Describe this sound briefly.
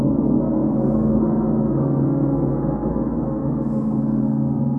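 Large gong played with soft felt mallets: a long, sustained wash of low ringing tones.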